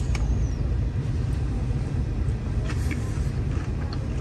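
Street background noise: a steady low rumble, with a few faint clicks.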